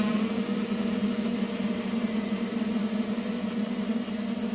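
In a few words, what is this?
motorcycle engine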